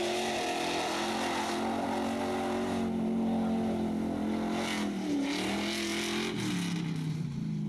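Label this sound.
truck engine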